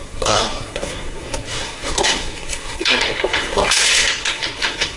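Irregular metallic clicks, knocks and clatter of hand tools and bike parts being handled, with side cutters snipping at the frame's wiring.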